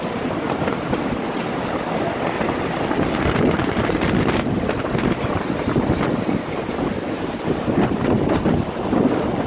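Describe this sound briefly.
Wind buffeting the microphone in an uneven low rumble, with indistinct voices of people around.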